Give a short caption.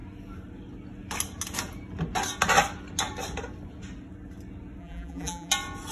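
Metal tongs clinking and scraping against a metal pan while crab legs and shrimp are picked out of it. The clicks come in three clusters.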